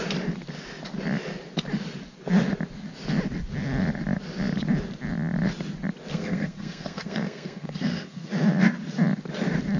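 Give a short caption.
Hiker's footsteps crunching in packed snow at a steady walking pace, with trekking-pole plants and the hiker's own breathing and clothing rustle close to the microphone.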